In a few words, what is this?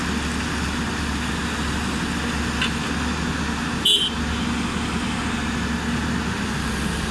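excavator engine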